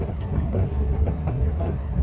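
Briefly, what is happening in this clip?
Steady low rumble of an MRT rail station.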